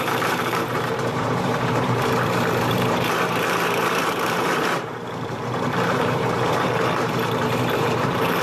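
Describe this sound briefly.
Drill press motor running steadily while its bit bores a series of holes into a wooden workpiece, the cutting noise coming and going over the steady motor hum as each hole is drilled.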